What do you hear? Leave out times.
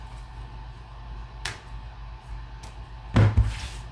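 Tarot cards being handled and shuffled: scattered light clicks and taps, about seven of them at irregular intervals.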